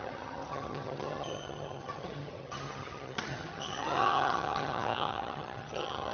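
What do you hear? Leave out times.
Badminton rallies in a large gym: sharp racket strikes on the shuttlecock come at irregular intervals, mixed with indistinct chatter from people courtside, echoing in the hall.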